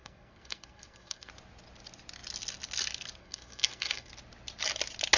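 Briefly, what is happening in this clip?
Foil Pokémon booster pack wrapper being torn open and crinkled by hand.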